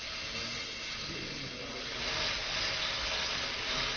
nürnberg, kongresshalle, theatre
inside the kongresshalle in the theatre while stage set up. - the sounds of chains lifting up a construction
soundmap d - social ambiences and topographic field recordings
kongresshalle, Bayernstr, 23 April